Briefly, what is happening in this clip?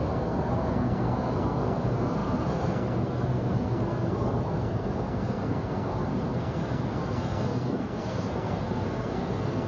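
Double-stack intermodal freight train's well cars rolling past: a steady rumble of steel wheels on rail, with a few scattered clanks.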